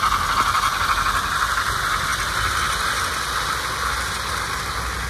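OO gauge model train running on its track, its motor and wheels making a steady whirring that pulses rhythmically several times a second and fades as it moves away.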